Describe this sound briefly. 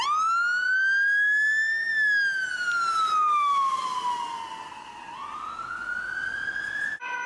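Danish police siren wailing.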